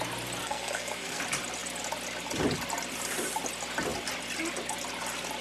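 Steady room noise, a hiss over a low hum, with two soft bumps about two and a half and three and a half seconds in.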